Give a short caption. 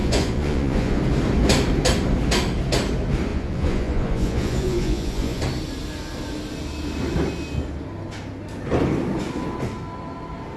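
New York City subway train pulling into a station and stopping: its wheels clack over rail joints, the clacks spacing out and dying away as it slows. A short falling whine follows.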